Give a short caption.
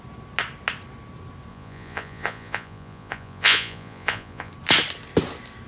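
A hammerstone striking Onondaga chert while spalling flakes off it: a few hard single blows with sharp cracks, between quick runs of lighter stone-on-stone taps.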